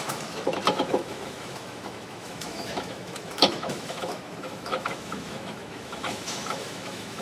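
Scattered light metal clicks and taps from a bolt being worked by hand at the strut-to-steering-knuckle joint of a car's front suspension, with a sharper tap about three and a half seconds in.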